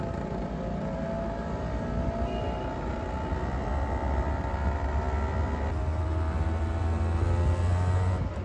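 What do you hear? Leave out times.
Scooter engines on the move with a steady low wind rumble. One engine is held on the throttle.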